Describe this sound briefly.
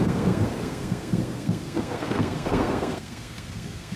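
Thunderstorm.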